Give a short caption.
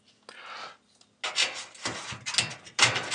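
A framed solar panel being handled against its metal mounting rail.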